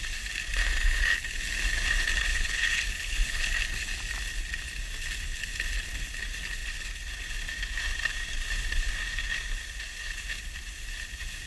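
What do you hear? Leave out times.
Skis sliding and scraping over packed groomed snow, a steady hiss, with low wind rumble on the microphone.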